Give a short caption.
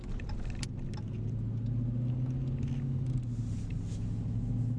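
Engine and road noise of a moving car, heard from inside the cabin. A low engine drone holds steady.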